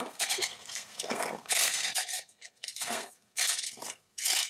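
Metal shovel blade scraping and crunching into gravelly soil: a string of about nine short, irregular digging strokes.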